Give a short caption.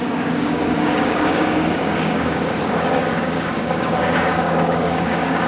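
Sheriff's helicopter circling low overhead: steady rotor chop and engine whine, swelling and easing in loudness as it passes, its pitch sliding slightly now and then.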